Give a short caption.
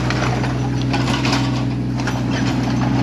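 Yanmar ViO20 mini excavator's diesel engine running steadily as the machine travels on its tracks, with repeated clicking, clanking and squeaking from the undercarriage.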